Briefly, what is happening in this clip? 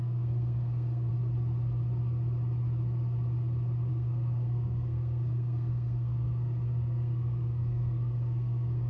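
A steady low hum, with fainter tones stacked above it, unchanging throughout.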